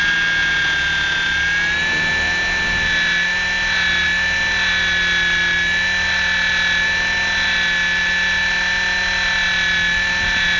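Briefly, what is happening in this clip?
Electric KDS 450Q radio-controlled helicopter in flight, heard from its onboard camera: a steady high motor and gear whine.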